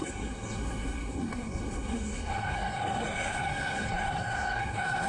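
A long, steady horn blast starting about two seconds in and holding to the end, dipping briefly a couple of times.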